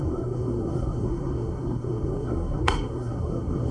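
Steady low room hum with no speech, broken by one short sharp click about three seconds in.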